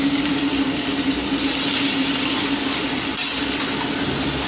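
Green beans and chicken sizzling in a skillet on a propane camp stove as the beans are tipped in and stirred, over a steady low hum. A single sharp clink of utensil on metal comes a little over three seconds in.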